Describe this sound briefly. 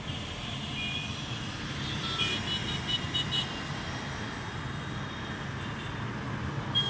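Dense city traffic heard from inside a moving car: steady engine and road rumble, with car horns honking again and again, including a quick run of short toots.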